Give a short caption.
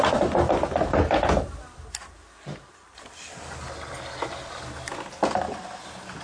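Old wooden door latch with a hanging wooden block being worked by hand.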